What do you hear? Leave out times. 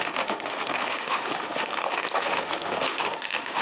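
Thin plastic wrapping being peeled off a clear plastic blister tray, crinkling and crackling continuously with many small clicks.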